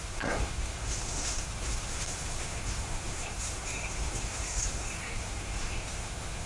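Steady low hum and hiss from the trail camera's recording, with a single quick downward-sweeping sound about half a second in, a few faint short high chirps in the middle, and scattered light high ticks.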